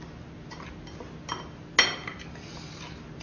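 Metal utensil stirring a dry breadcrumb-and-cornmeal coating in a ceramic bowl: light scraping and small taps against the bowl, with one loud ringing clink about two seconds in.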